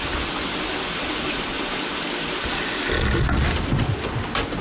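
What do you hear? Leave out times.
A kitten scrambling on cage play equipment over a steady background hiss.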